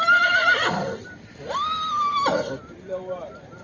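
An Arabian stallion whinnying twice: a call of about a second, then a second call of about the same length that holds a steady high pitch.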